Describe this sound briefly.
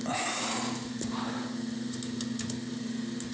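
Irregular light clicks of laptop keys.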